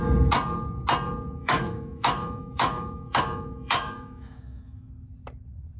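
Sledgehammer striking the steel steering knuckle arm of a Toyota Land Cruiser 80 Series at the tie rod end: about nine ringing metal-on-metal blows, roughly two a second, stopping about three and a half seconds in. It is hammering to shock loose a tie rod end stuck in the knuckle.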